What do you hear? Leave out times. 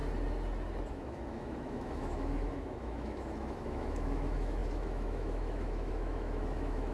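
Tower crane machinery running.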